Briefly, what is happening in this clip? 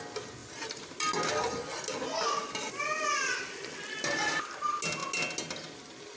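A metal spatula stirring chicken pieces and pumpkin chunks in masala in an aluminium pot, scraping and knocking against the pot, while the masala sizzles as it fries.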